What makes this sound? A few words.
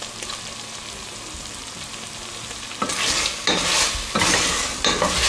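stirring food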